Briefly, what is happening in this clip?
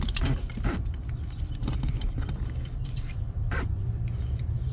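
Small plastic wiring connectors and harness wires being handled and fitted at a car seat, giving an irregular scatter of light clicks and rattles.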